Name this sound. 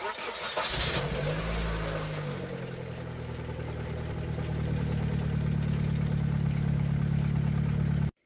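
car engine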